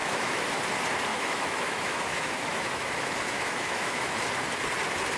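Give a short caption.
Heavy rain falling steadily on a concrete patio and a swimming pool: an even hiss with faint scattered taps.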